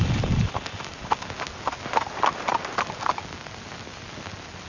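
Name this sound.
horse hooves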